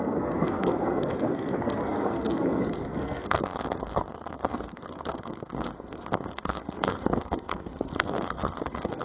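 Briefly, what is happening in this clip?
Bicycle tyres rolling on a paved path, a steady rush with a faint steady high whine.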